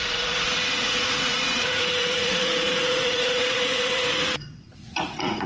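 Plunge router running at a steady high pitch while shaving a shallow 1.15 mm pass off the face of a plywood rudder head. It stops abruptly about four and a half seconds in, followed by a few light knocks.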